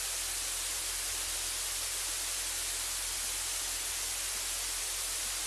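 Loud, steady static-like hiss over a low hum, unchanging throughout.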